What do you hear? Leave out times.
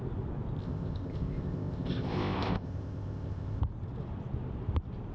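Open-air stadium ambience: a steady low rumble of wind on the microphone.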